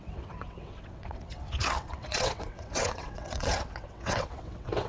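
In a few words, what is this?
chewing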